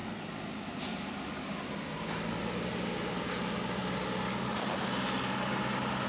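JCB 3DX backhoe loader's diesel engine running steadily, growing louder about halfway through, with a single sharp knock about five seconds in.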